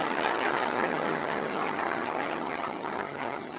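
Audience applauding in a large hall: steady clapping that eases off slightly toward the end.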